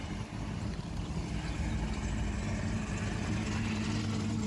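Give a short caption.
Old Holden cars driving past one after another, engines running.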